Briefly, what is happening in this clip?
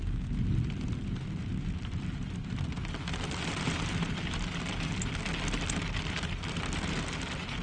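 Heavy rain falling on a pickup truck's camper shell, heard from inside.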